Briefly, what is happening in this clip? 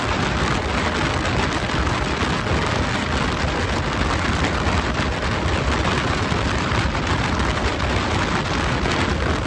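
Steady rush of wind over the microphone mixed with the single-cylinder engine of a Bajaj Pulsar RS200 riding at highway speed.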